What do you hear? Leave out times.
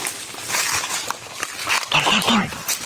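Footsteps crunching through dry leaf litter and undergrowth, with brush rustling against the body, in a steady irregular crackle.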